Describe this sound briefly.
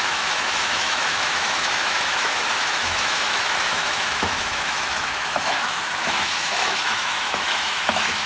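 Chicken pieces sizzling in oil in a wok, with a steady hiss.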